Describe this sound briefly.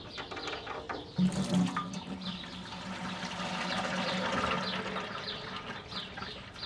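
Engine oil pouring out of the drain hole of a 1988 Allis-Chalmers 8070 tractor's engine into a bucket.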